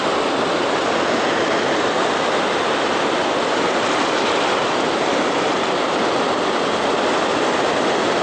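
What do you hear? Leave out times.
Surf on a sandy beach: small waves breaking and washing up the shore in a steady rush.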